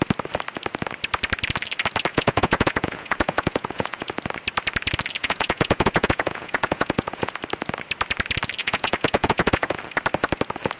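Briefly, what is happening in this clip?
Japanese house bat (Japanese pipistrelle) calls.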